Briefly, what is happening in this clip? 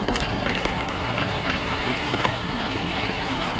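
Mountain bike rolling over a dirt and gravel fire road: a steady rushing noise of tyres on loose ground, with scattered small ticks of gravel.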